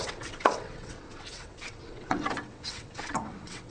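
Several short knocks and clicks as tools and a can of PB Blaster penetrating oil are handled against the rusty exhaust flange and downpipe studs.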